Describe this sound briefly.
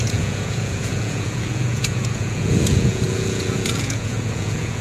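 A steady low engine hum, with a few light metallic clinks and a couple of dull knocks as a steel wire rope is spliced with a marlinspike.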